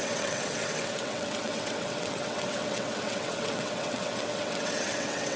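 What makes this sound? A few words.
lathe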